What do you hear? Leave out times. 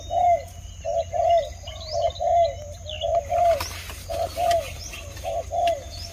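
Wild dove cooing.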